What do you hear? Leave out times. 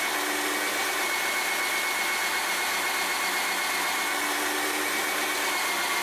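Electric hand drill running a long, thin twist bit through wood to bore a hinge-pin hole, held under light pressure so the bit does not bend and wander.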